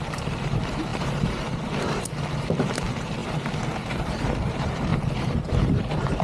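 Wind buffeting the microphone over a Polygon Siskiu mountain bike rolling across loose stony dirt, its tyres crunching, with scattered clicks and knocks from stones and the bike.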